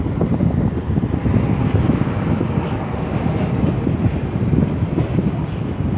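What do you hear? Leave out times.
Heavy diesel trucks running at idle, a steady low engine hum.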